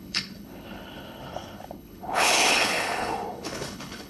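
A single sharp click about a third of a second in, then a man's long breath out, a sigh through the nose close to the microphone, starting about two seconds in and fading over a second.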